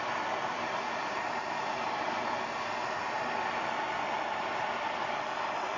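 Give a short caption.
MAP gas torch burning steadily with a constant rushing hiss, its flame played on the steel rear differential housing of a Toyota Tundra to burn out leftover oil and impurities before welding.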